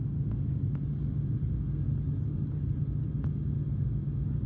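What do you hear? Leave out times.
Cabin noise of an ATR 42-600 twin-turboprop airliner in flight on approach: a steady, loud low drone of the engines and propellers.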